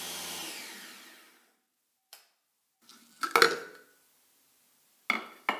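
Electric mini chopper pulsed briefly to grind pistachios: the motor whirs for under a second, then winds down with falling pitch. After it come a clatter of knocks, the loudest sound, and two sharp knocks near the end, from handling the chopper.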